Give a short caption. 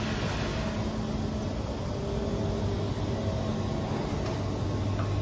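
PUR glue rolling machine running with a steady hum and whir.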